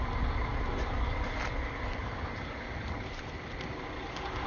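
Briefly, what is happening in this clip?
A vehicle engine running steadily: a low rumble with a faint steady whine.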